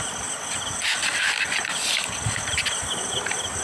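Hands rubbing and kneading two-part epoxy putty on a sheet of cardboard, a scraping rustle about a second in that lasts about a second. Crickets chirp steadily behind it.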